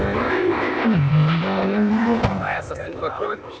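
Porsche 911 GT3 Cup race car's flat-six engine revving: the pitch swings up and down once, then climbs steadily as the car pulls away, cutting off abruptly about two and a half seconds in.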